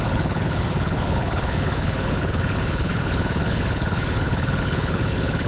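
Outrigger fishing boat's engine running steadily and loud, close by, with a fast, even beat.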